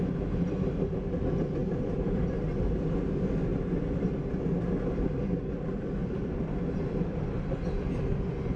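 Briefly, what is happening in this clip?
Freight cars rolling past a grade crossing: a steady, loud running noise of steel wheels on the rails.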